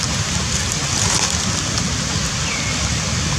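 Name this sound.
coconut husk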